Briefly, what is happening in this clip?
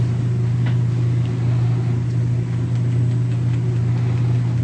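A glass test tube clinks lightly against the glass beaker a few times as it settles into the hot-water bath.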